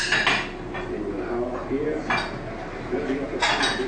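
A few sharp clinks of hard objects knocking together, spread over the few seconds, each ringing briefly.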